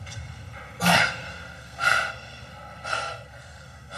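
A man breathing hard after being knocked flat in a sparring bout: three heavy breaths, about a second apart.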